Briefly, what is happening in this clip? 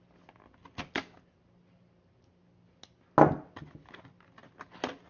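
Cardboard product box and its packaging being worked open by hand: scattered clicks, scraping and tearing.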